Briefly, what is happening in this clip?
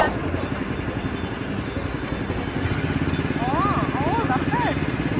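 Small petrol engine running steadily, driving a sugarcane juice crusher.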